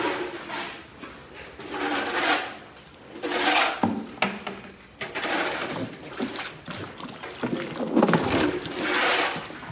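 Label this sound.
liquid stirring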